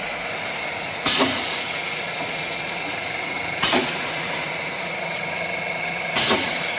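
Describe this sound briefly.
Vertical paste form-fill-seal packaging machine running through its bag cycle.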